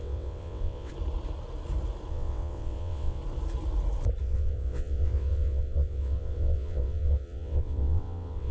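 Low, uneven buffeting rumble on a handheld camera's microphone, with a few faint ticks in the second half.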